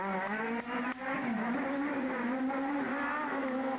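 Renault Clio Maxi Kit Car rally car's four-cylinder engine revving hard under load. Its pitch climbs over the first second, then holds high and wavers with the throttle, with two brief dips about a second in.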